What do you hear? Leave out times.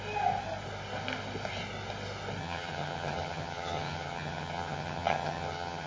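Steady electrical mains hum and hiss of an old videotape recording, with a few brief faint sounds from the stage.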